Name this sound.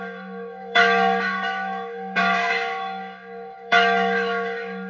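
church bell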